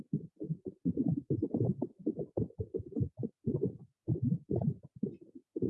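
Muffled, indistinct voice talking in short bursts, with only the low part of the voice coming through.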